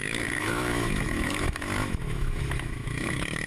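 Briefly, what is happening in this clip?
Pit bike's small single-cylinder four-stroke engine running hard on a dirt trail, its revs rising and falling as the throttle is worked, with frequent knocks and rattles as the bike bounces over rough ground.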